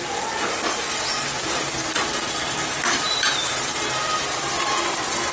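Tomato masala gravy sizzling as it fries in a pan, stirred with a metal ladle. Two sharp clinks of the ladle against the pan come a little after the middle, about half a second apart.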